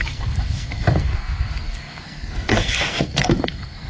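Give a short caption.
Kayaks on the water: paddle splashes and sharp knocks of paddle and gear against the plastic hulls.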